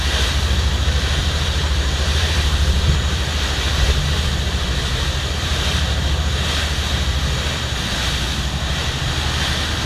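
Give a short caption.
Sportfishing boat's engines running steadily under way, a low, even drone with a hiss of wind and rushing water over it.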